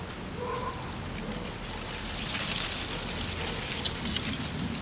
Soundscapes > Nature
Winter 21Dec2025 DeadLeaves
The rustle of dead leaves (Japanese knotweed) recorded on the 21st december 2025 1pm, with a mild wind. A neighbour dog, some car and planes, winter birds. 2 x EM272 Micbooster microphones & Tascam FR-AV2
bourgogne, cold, dead-leaves, field-recording, rustle, weather, wind, winter